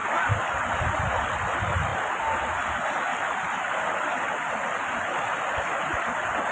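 Shallow rocky mountain stream flowing and splashing over boulders and small cascades: a steady rush of water.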